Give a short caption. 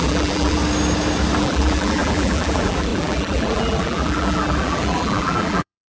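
Escalator running.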